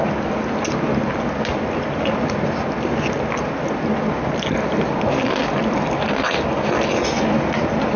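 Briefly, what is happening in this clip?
Close-miked chewing and wet mouth sounds of a man eating boiled beef soup with vegetables.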